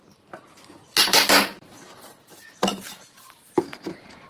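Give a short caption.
Bursts of rapid, sharp metallic taps and clinks from hand-tool work.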